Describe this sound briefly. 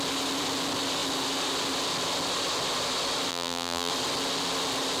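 Harsh noise wall: a loud, dense, unchanging mass of distorted static that fills every pitch, with a steady low hum and a steady high band running through it.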